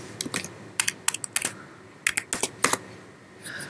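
Typing on a computer keyboard: about a dozen sharp key clicks in two quick runs as numbers are entered.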